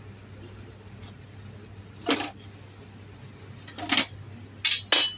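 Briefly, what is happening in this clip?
Metal kitchen tongs clinking against the frying pan and tray.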